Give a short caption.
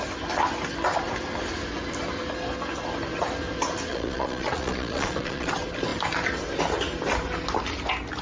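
Dog licking and chewing raw meat scraps off a tile floor: irregular wet smacking, lapping and clicking of the tongue and teeth.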